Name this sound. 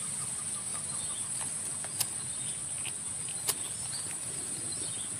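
insect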